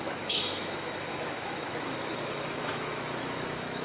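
Steady roadside street noise from passing traffic, with a brief high squeak about half a second in.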